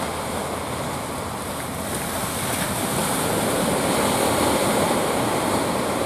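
Ocean surf washing and breaking, swelling louder about halfway through.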